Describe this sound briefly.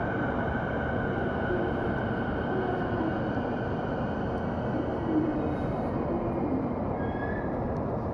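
Toei 10-300 series subway car running, heard from inside the car: wheel and rail noise with an electric motor whine that slides down in pitch, growing gradually quieter as the train slows on its approach to a station.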